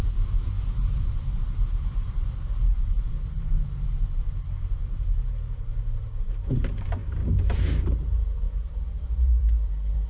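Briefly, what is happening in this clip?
Steady low rumble of a vehicle moving along the road, heard from on board.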